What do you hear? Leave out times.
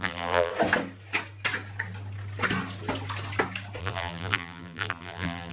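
Dishes being washed by hand in a stainless steel sink: a steel bowl and utensils clattering and knocking against the sink again and again, with tap water running. A steady low hum sits underneath.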